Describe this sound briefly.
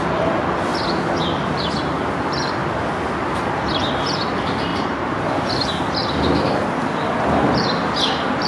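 Small birds chirping in short, repeated calls over a steady hiss of street noise.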